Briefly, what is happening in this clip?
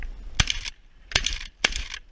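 A shot timer's short start beep.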